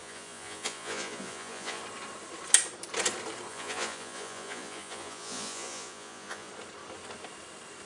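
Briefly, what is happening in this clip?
Scattered clicks, knocks and rattles of plastic and metal parts as the opened Sony Laserdisc player's mechanism and clamper bar are handled.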